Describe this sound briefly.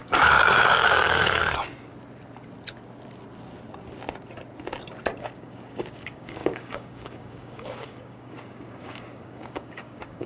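A man eating, with many small wet crunching and chewing clicks as he chews pieces of fermented skate dipped in hot jjamppong broth.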